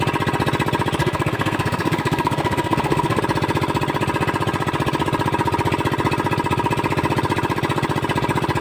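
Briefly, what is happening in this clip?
Outrigger fishing boat's small inboard engine running steadily under way with a fast, even chugging.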